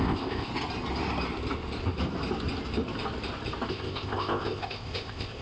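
Excavator-mounted hydraulic rock breaker hammering on boulders in rapid, even blows, over the steady running of diesel machinery.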